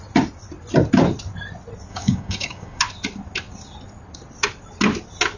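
Hard plastic clicks and knocks as the engine air filter box cover is pressed back into place by hand: about ten sharp, irregular clicks, the loudest in the first second and a half and about five seconds in.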